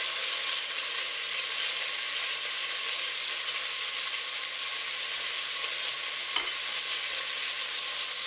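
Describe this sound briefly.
Boneless short rib chunks searing in very hot olive oil: a steady, even sizzle.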